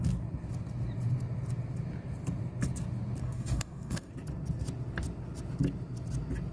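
A small knife scraping and picking at styrofoam inside a door's lock cavity: irregular faint scratches and clicks. Under it runs a steady low rumble, the loudest sound, which is vehicle-like.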